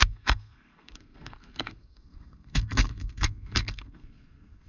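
Ruger 10/22 Takedown semi-automatic .22 rimfire rifle firing in quick succession: two sharp cracks within the first half second, a lighter one near two seconds in, then a fast string of about five shots around three to four seconds in.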